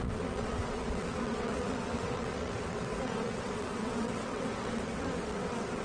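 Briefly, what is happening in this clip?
Honeybees buzzing in a steady hum around a wooden hive box, a newly housed swarm settling in.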